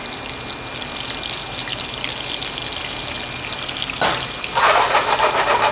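Raw shrimp sizzling in hot olive oil in a skillet, a steady hiss. About four seconds in, a sharp clank as a steel bowl is set down, then the sizzle grows louder and crackles busily as the pan is handled for the last second and a half.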